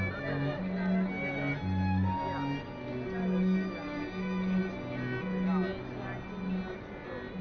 世界貿易中心展覽大樓(世貿一館), Taipei city - In Art Fair